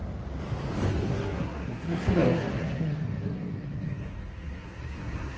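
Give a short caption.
Sea waves breaking on a shore.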